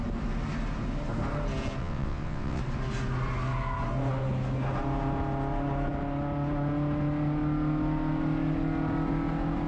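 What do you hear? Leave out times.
Four-cylinder race car engine, a Toyota 4A-GE, heard from inside a stripped, caged cabin running hard down a straight, its pitch climbing slowly.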